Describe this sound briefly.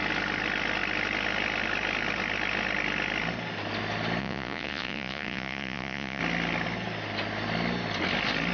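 Heavy truck's engine running under load as the truck drives forward pulling a towed truck on a chain.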